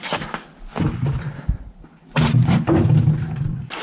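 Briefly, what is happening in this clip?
Irregular clicks, knocks and clunks of hands working around a car.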